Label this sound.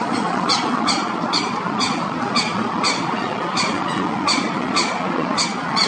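coot chick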